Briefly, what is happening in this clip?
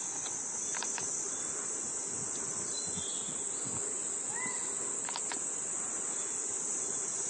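Steady high-pitched drone of an insect chorus, with a handful of sharp clicks and a few faint short chirps scattered through it.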